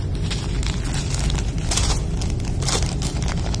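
Small clear plastic bag of diamond-painting drills crinkling as it is handled, with scattered faint crackles.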